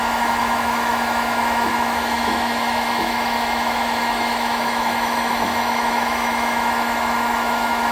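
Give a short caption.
Electric heat gun running steadily, its fan blowing hot air onto the truck's metal and old vinyl decals to soften the adhesive so they can be peeled off.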